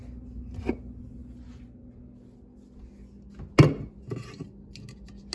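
Kitchen handling clatter, with one loud knock a little past the middle, then a quick run of sharp clicks near the end as the pull tab of an aluminium energy-drink can is cracked open.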